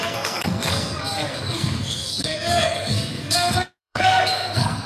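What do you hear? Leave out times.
Sounds of a youth basketball game in a gymnasium: the ball bouncing on the hardwood and players and spectators calling out.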